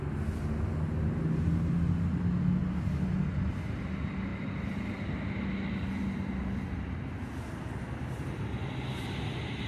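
Steady low hum of a running motor vehicle engine, swelling louder about two seconds in and then settling.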